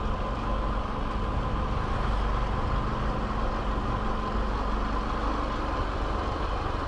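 Small motorbike engine running steadily while riding along at low speed, with wind and road noise on the microphone.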